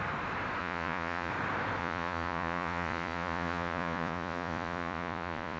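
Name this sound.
jet airliner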